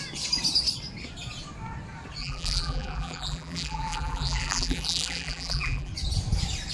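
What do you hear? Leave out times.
Small birds chirping and twittering in many short calls, over a low rumble.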